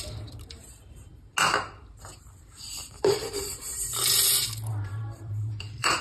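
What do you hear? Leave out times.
Sujata mixer-grinder jar being handled and filled with dry ingredients: four sharp knocks, and two longer stretches of pattering as small pieces are tipped in.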